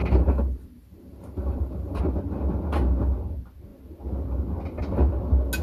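LG direct-drive washing machine drum turning in a wash cycle: a low rumble in spells of about two seconds with short pauses between, three times.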